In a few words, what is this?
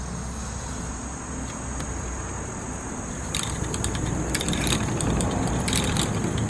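spinning wheel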